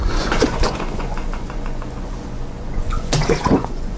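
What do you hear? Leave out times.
Plastic water bottle taken from a refrigerator and handled, with scattered short clicks and knocks.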